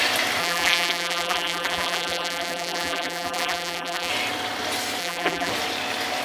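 Marinated chicken pieces sizzling steadily as they fry on high heat in hot oil and ghee with whole spices, turned with a wooden spatula in the pan.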